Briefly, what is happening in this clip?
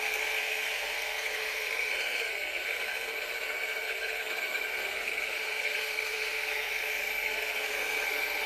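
Radio-controlled scale model Caterpillar 966 wheel loader driving and working its bucket: a steady high electric whine from its motors and gearing.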